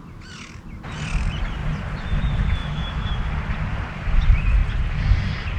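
Two short, harsh bird calls about half a second in, over a low rumble of wind on the microphone that grows stronger from about a second and a half on.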